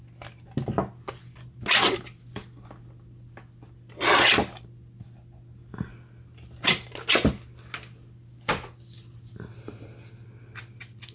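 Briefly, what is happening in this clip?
Paper being handled and torn in about half a dozen short bursts.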